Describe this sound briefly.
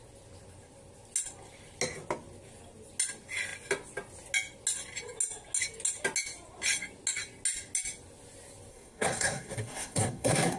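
Ceramic baking dish being scraped out.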